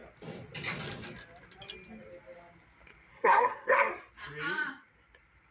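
A dog gives three loud vocalizations about three and a half seconds in: two short barks, then a longer, wavering yowl. A softer rustle comes about a second in.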